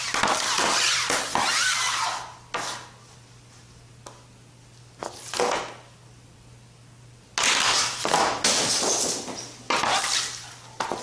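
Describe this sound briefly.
Ice hockey stick blade scraping and clacking against a puck and a smooth hard floor as the puck is scooped and flipped up with the toe of the stick, in two busy bouts with single knocks in a quieter stretch between. A steady low hum runs underneath.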